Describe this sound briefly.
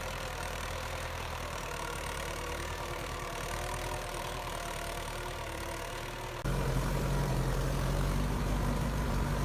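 1994 Belarus MTZ-82 tractor's four-cylinder diesel engine running steadily under load, pulling a three-furrow plough through hard, dry soil.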